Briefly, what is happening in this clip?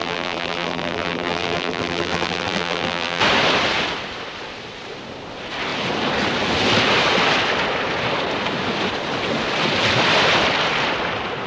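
Rough-sea surf breaking against concrete breakwater blocks in strong wind.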